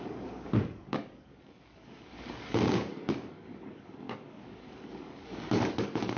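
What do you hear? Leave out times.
Aerial firework shells bursting in a steady succession.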